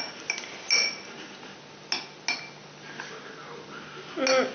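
Metal spoon clinking against the side of a bowl while stirring a glue-and-water slime mixture: a handful of sharp clinks, then a short scraping clatter near the end.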